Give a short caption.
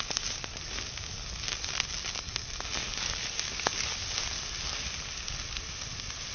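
Marinated meat sizzling on a wire grill grate over campfire coals.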